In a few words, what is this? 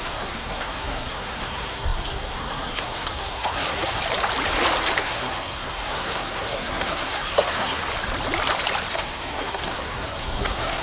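dental suction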